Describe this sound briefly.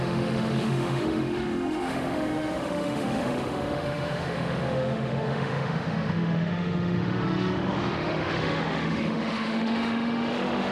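Several hobby-class pickup race trucks' engines running hard around a short oval, their pitch rising and falling as they accelerate out of the turns and back off into them.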